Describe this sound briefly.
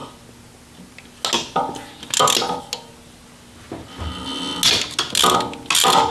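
Ratchet wrench clicking in short, irregular runs as a small bolt is loosened.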